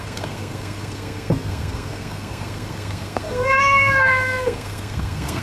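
A six-day-old kitten gives one high meow, about a second long and falling slightly at the end, while its mother licks it clean. A soft tap comes a couple of seconds before it.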